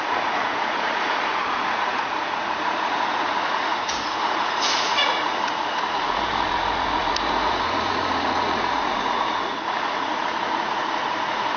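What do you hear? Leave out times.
Fire department ladder truck's diesel engine idling steadily.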